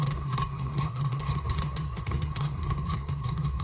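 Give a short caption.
Drag-race 6th-generation Camaro engine idling loud and lumpy, with a rapid uneven pulse.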